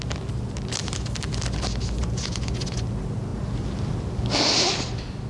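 A woman snorting a powdered drug up her nose: two sharp sniffs about a second apart, the first louder. Before them come faint small clicks and rustles as the paper packet is handled.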